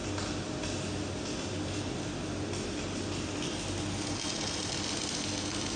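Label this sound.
welding arc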